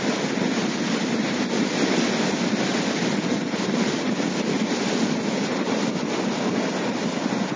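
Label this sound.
sea waves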